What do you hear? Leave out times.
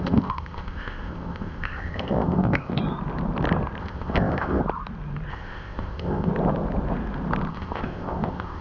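Bicycle riding over a wet, leaf-strewn paved trail: a continuous rushing noise of tyres on wet pavement and wind on the microphone, with many sharp clicks and knocks as the bike and camera jolt over bumps.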